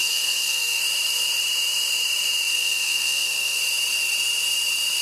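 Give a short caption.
Air-acetylene turbo torch flame burning steadily on a copper refrigerant line joint being heated for brazing: a loud, even hiss with a steady high whistle.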